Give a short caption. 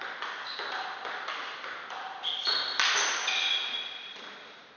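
A table tennis ball being struck by rackets and bouncing on the table in several fast rallies: quick runs of sharp clicks, with short pauses between points.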